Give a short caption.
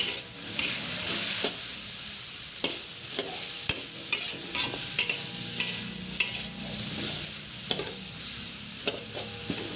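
Sliced onion sizzling in hot oil in a wok while a metal spatula stirs and scrapes it, with irregular clicks and scrapes of the spatula against the pan over a steady frying hiss. The onion is being fried until it wilts.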